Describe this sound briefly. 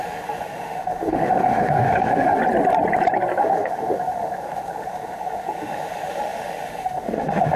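Scuba diver breathing through a regulator underwater.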